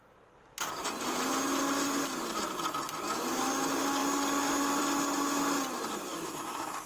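Singer mixer grinder's motor starting with a sudden whir about half a second in, blending milk and ice cubes in its stainless-steel jar. Its pitch sags briefly and picks up again, then falls as the motor slows about five and a half seconds in.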